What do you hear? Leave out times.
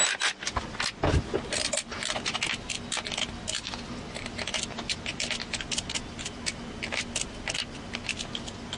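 DeWalt 12V cordless screwdriver driving screws into a plastic RC transmission housing.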